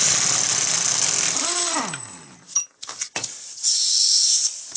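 Pneumatic impact wrench (windy gun) hammering on the staked nut of an R380 gearbox lay shaft. A long burst of about two and a half seconds ends with the air motor winding down in a falling whine. A shorter burst of about a second follows near the end, and the nut comes undone.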